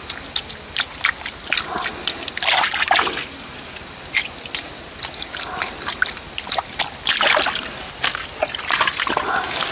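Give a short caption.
Shallow muddy water splashing and sloshing in short, irregular bursts with sharp slaps, as a hand digs and scoops in wet mud.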